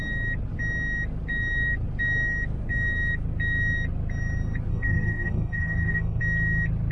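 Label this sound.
reversing beeper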